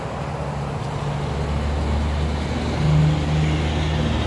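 Motor vehicle engine running, a steady low hum that grows a little louder about three seconds in.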